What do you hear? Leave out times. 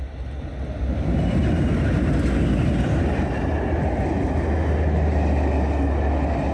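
Diesel-hauled passenger train passing close by at speed.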